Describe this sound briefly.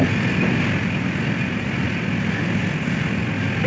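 Steady low drone of heavy machinery from a cargo ship and port container cranes.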